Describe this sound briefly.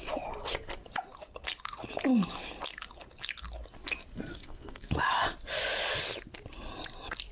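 Close-miked chewing and biting of hand-fed mouthfuls of rice with chickpea curry, made up of many small mouth clicks and crunches.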